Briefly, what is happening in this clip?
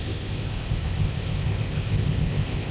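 Belanger Saber SL1 touchless car wash working over the car, heard from inside the cabin: spray and water striking the body and glass over a steady low rumble.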